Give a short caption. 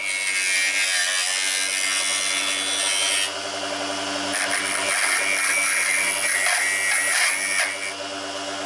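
Mini wood lathe with a small 24 V DC motor running steadily with a hum, while a hand wood chisel cuts the spinning wooden workpiece with a scraping hiss. The cutting noise stops and starts several times as the chisel is lifted and set back on the wood.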